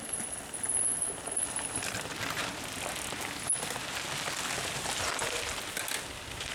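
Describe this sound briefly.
Mountain bikes ridden past on a dirt forest trail: tyres crunching over sand, grit and pine cones, with irregular sharp clicks and ticks.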